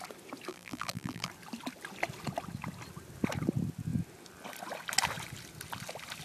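Small irregular splashes and sloshing of steps through shallow floodwater.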